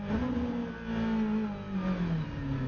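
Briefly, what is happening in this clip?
Ferrari 458 GT3's V8 race engine heard from inside the cockpit. The engine note falls smoothly as the car slows.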